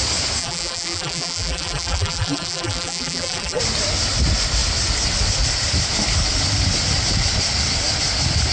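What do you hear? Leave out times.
A steady, high-pitched insect chorus buzzes throughout.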